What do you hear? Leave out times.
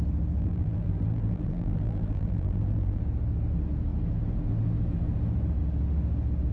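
Boat engine running steadily at cruising speed: a low, even drone with the rushing hiss of the churning wake over it.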